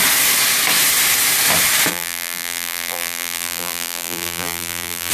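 Beef cubes sizzling as they brown in a hot frying pan: a steady hiss broken by a few short, sharp clicks.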